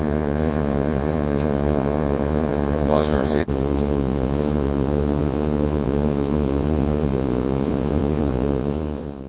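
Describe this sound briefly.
Airliner cabin noise aboard an Airbus A319 in flight: a loud, steady low rumble of engines and airflow.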